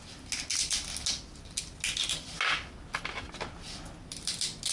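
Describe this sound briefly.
Roasted chestnut shells crackling and snapping as they are peeled apart by hand, a string of irregular crisp crunches and clicks.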